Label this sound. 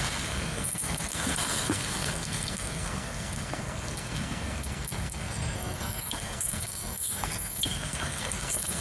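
water splashing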